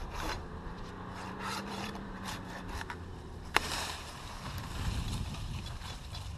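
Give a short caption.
Pruning saw cutting through an oak limb in runs of quick back-and-forth strokes.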